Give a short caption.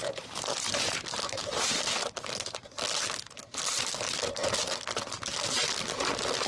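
Clear plastic sleeves and the vintage paper tickets inside them crinkling and rustling as they are flipped through by hand, in runs broken by short pauses.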